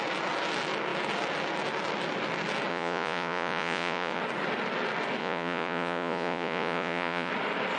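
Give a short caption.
Lockheed Martin F-22A Raptor's twin Pratt & Whitney F119 turbofan engines, a loud, steady jet noise as the fighter flies overhead.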